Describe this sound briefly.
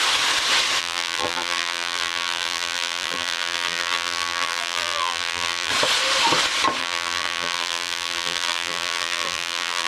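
Beef and snow pea stir-fry sizzling steadily in a stainless steel skillet while a wooden spatula stirs it, with scattered clicks and scrapes of the spatula against the pan.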